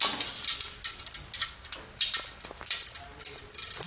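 Hot cooking oil in a wok crackling with scattered irregular pops and ticks while freshly fried egg drains on a perforated metal skimmer held over it.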